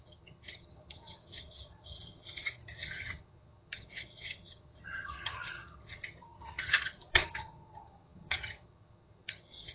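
Knife sawing the crusts off a slice of white bread: faint, short scraping strokes as the blade runs along the crust against the plate, with a sharper click about seven seconds in.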